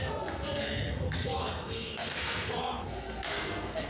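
Cheerleaders' hits on the sprung practice floor and hands as they run a dance routine: four or five sharp thuds and slaps about a second apart, with voices talking in the hall.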